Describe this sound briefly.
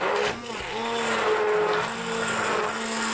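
Immersion (stick) blender motor whirring as it churns a bowl of yogurt and gram-flour batter: switched on and off in a few short pulses, its pitch rising and falling with each.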